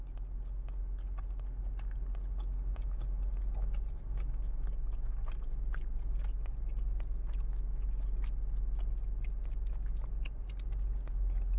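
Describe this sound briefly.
Close-miked chewing and wet mouth clicks of someone eating chewy tteokbokki rice cakes off a fork. Under it runs a steady deep rumble, the loudest sound, like a car's engine idling.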